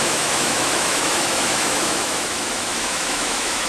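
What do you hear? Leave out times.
Tall waterfall pouring close by: a steady, unbroken rush of falling water.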